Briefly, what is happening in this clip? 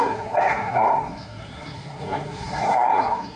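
Dog barking.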